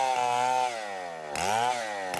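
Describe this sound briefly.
STIHL 070 large two-stroke chainsaw ripping lengthwise through a merbau hardwood log.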